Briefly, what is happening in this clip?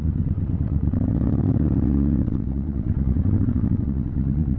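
Triumph Scrambler 1200 XC's 1200 cc parallel-twin engine running at low revs while the bike rolls slowly.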